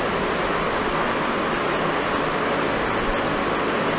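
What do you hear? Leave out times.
Steady background noise of the room, an even hiss with a faint low hum, with no speech.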